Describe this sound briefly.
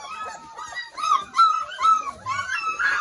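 31-day-old Doberman puppies whining and squealing.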